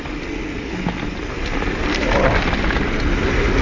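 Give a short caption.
Mountain bike riding down a dirt trail: steady tyre noise with clicks and rattles from the bike over rough ground, and wind rushing on the camera's microphone.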